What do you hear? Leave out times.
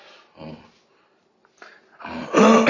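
A man clearing his throat and coughing: a few faint throat noises.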